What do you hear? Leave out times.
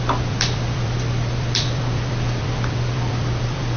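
A handful of faint, scattered clicks and ticks as fingers press an adhesive light-blocking strip onto a wooden shade frame, over a steady low hum.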